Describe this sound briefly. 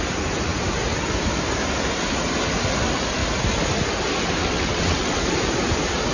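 Large waterfall crashing onto rocks and a pool, a steady, even rushing of water that does not let up.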